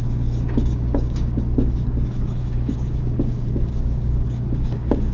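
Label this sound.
writing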